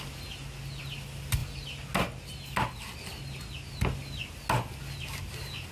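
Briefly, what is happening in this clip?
A heavy cleaver chopping boiled poultry through meat and bone on a round wooden chopping block.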